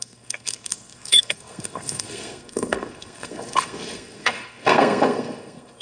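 Small metal hardware (bolts, nuts and washers) clicking and clinking as it is handled and fitted by hand: a string of light ticks, with louder scuffs about three seconds in and about five seconds in.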